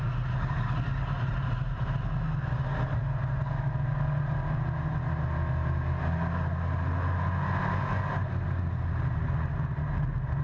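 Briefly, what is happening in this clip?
A stock-car-style race truck's engine at racing speed, heard from inside the cab.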